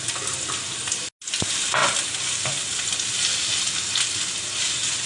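Sliced onions sizzling in hot oil in a non-stick frying pan as they are stirred, with a steady hiss. The sound drops out for a moment just over a second in, and a sharp knock on the pan comes about two seconds in.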